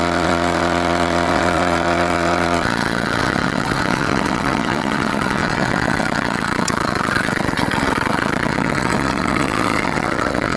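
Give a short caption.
Two-stroke engine of a motorized bicycle running under way.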